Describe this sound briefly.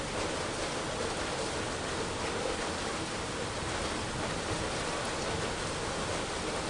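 Steady rainfall: an even, unbroken hiss of rain with a few faint ticks of single drops.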